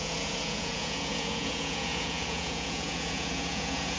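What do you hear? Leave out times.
Pressure washer's engine running steadily, with the hiss of high-pressure water from a flat surface cleaner spraying block paving.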